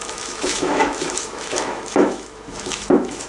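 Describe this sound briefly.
A spatula stirring and scraping a thick egg filling in a glass bowl.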